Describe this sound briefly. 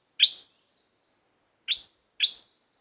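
Caged decoy songbird calling in short, sharp chip notes.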